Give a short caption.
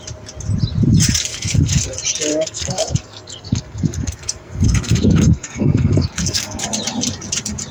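Hands handling small installation hardware and packaging: irregular clicks, light rattles and rustling.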